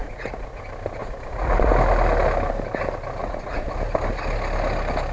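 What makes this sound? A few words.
car engine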